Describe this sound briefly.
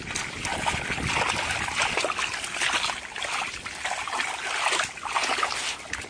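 Shallow muddy water sloshing and mud squelching as hands grope and dig through it, with many small splashes and clicks.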